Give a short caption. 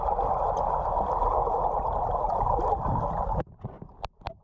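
Muffled underwater noise picked up by a camera in a waterproof housing.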